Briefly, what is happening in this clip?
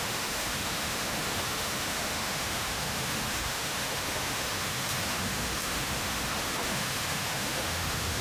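Small woodland stream running: a faint, steady rush of water, with a few faint ticks.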